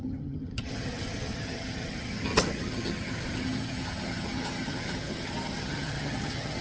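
A steady low machine hum with several fixed tones. About half a second in, a steady hiss starts abruptly and keeps going, and a single sharp knock sounds about two seconds in.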